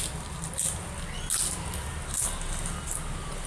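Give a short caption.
Close-up eating sounds: wet mouth clicks and smacks while chewing a handful of rice and curry, about half a dozen sharp clicks spread out.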